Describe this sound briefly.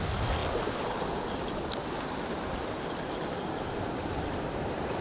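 Ocean surf washing steadily over shoreline rocks, with wind buffeting the microphone.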